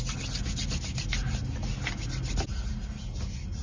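Hands rubbing together to work in hand sanitizer: a soft, steady rubbing with many small sticky ticks.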